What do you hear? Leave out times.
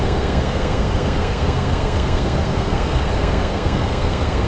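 Steady rushing cabin noise on the flight deck of an Airbus A320 in flight on approach: airflow over the airframe mixed with engine and air-conditioning hum, unchanging in level.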